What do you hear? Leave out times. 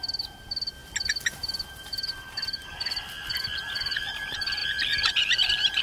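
Grassland wildlife ambience.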